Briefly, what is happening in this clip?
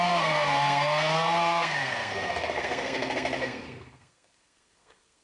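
Two-stroke chainsaw fitted with an Oregon PowerSharp, run at high revs with the bar nose pressed down so the sharpening stone bears on the chain.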